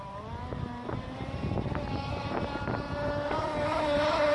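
Radio-controlled speed boat's engine running at full speed on the water, a steady high buzz that grows louder as the boat comes closer.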